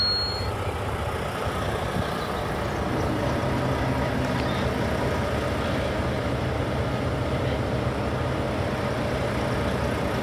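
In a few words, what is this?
truck engine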